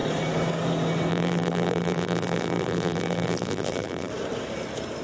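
Heavy forklift running and backing up, its reversing alarm beeping at a steady repeat over the engine. The engine's low hum drops away about two-thirds through while the beeping goes on.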